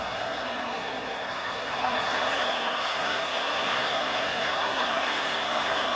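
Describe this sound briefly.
Electric hot-air heat gun running, a steady rush of blown air with a motor whine, heating a plastic car bumper to soften it for pushing out a dent.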